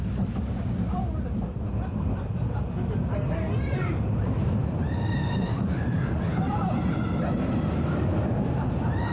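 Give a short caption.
Arrow steel looping roller coaster train in motion, heard from a rider's seat: a steady, loud rush of wheel rumble and wind, with riders' screams and whoops rising and falling at several points.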